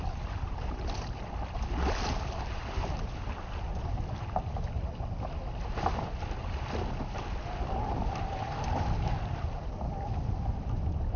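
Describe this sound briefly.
Wind buffeting the microphone in a heavy low rumble, with water slapping and splashing against the hull of a kayak under way across choppy water, several sharper splashes standing out.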